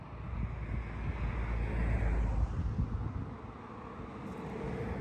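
A vehicle passing on the road, its tyre and engine noise swelling to a peak about halfway through and then fading, with wind buffeting the microphone underneath.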